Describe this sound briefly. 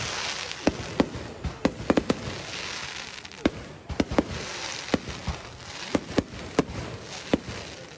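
Aerial firework shells bursting in a rapid, irregular string of sharp bangs, with stretches of crackling hiss from the glittering stars between them.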